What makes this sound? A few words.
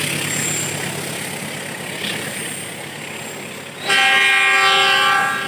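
train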